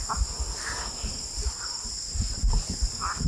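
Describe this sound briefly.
Steady high-pitched chorus of night insects such as crickets, with soft rustling and scattered footfalls through swamp grass.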